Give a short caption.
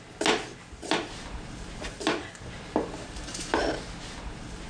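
Kitchen knife slicing small cucumbers on a cutting board.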